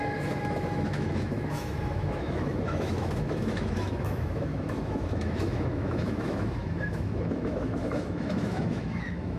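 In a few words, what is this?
freight train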